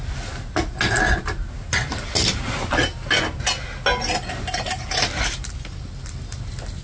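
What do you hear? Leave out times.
Metal tools and small casting moulds being handled and set down on fire bricks.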